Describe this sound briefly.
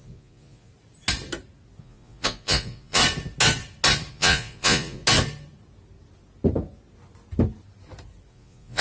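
Hammer blows on the steel crank and bottom bracket of a bicycle being dismantled.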